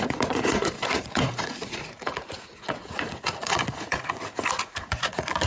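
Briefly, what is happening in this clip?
A cardboard HeroClix booster box being torn open by hand and its cardboard insert pulled out.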